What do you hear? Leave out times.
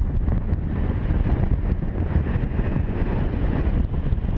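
Loud, steady rush of wind buffeting the microphone from the airflow of a paraglider in flight.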